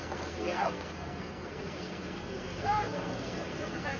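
Indistinct murmur of several people talking at a distance, with a voice rising in pitch about a second in and another about three seconds in, over a steady low hum.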